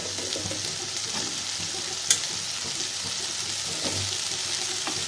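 Par-boiled potato cubes frying in oil in a nonstick pan with a steady sizzle, while a wooden spatula stirs and scrapes them. There is one sharp click about halfway through.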